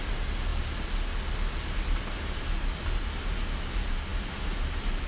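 Steady low rumble and hiss inside the flight deck of a Boeing 777 freighter: engine and airflow noise, even throughout with no sudden events.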